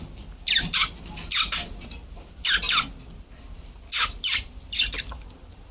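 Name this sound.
parrot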